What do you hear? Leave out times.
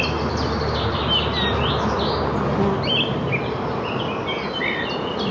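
Honeybees humming steadily from an open hive as brood frames are lifted out. Many short, high chirps of small birds sound over the hum.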